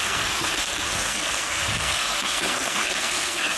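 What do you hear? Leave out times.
Ginger-garlic paste frying in hot oil with fried onions, dry red chillies and curry leaves, a steady sizzle, stirred with a metal spatula in a large metal pan.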